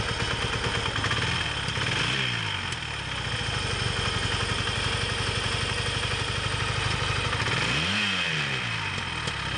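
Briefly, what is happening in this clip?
1983 Yamaha XS650's 650 cc parallel-twin engine idling, blipped lightly a few times so its pitch rises and falls.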